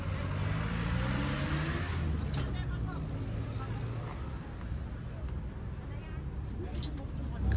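Jeepney's diesel engine accelerating as it pulls away, its pitch rising over the first two seconds under a rush of wind and road noise at the open rear entrance. It then runs steadily, with a louder surge near the end.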